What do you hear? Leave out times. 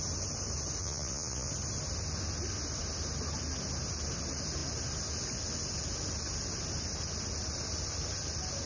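Steady, unbroken high-pitched hiss of a summer cicada chorus, with a low steady hum underneath.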